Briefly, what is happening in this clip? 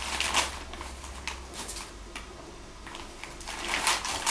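Crumpled brown packing paper and bubble wrap crinkling and rustling in a cardboard box as a cat burrows and plays in it, with irregular scrapes and bumps against the cardboard.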